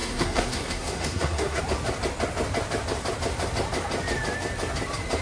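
A spinning roller coaster's chain lift clacking in a rapid, even rhythm over a low steady hum as the car is hauled up the lift hill. A thin steady whine joins in for the last two seconds.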